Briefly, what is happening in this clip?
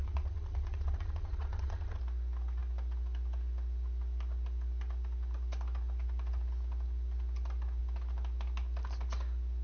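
Typing on a computer keyboard: irregular runs of soft keystrokes while a Facebook post is being written, over a steady low electrical hum.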